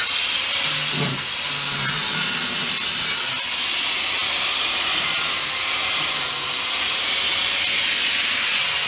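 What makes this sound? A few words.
angle grinder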